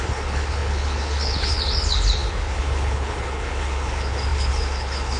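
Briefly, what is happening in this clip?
Outdoor lakeside ambience.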